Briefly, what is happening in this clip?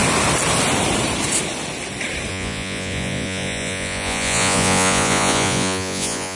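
Small sea waves breaking and washing up onto a sandy shore.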